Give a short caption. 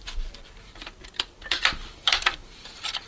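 Light clicks and taps of plastic and metal parts being handled while a 1971 Nintendo Ultra Scope periscope toy is taken apart.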